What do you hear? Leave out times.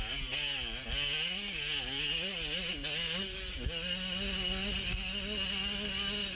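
A KTM 125 SX two-stroke motocross engine revving hard, its pitch rising and dropping again and again as the rider works the throttle and gears.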